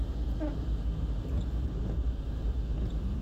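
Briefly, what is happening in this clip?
Steady low rumble of a car's engine and tyres heard from inside the cabin, driving slowly on a snow-covered road.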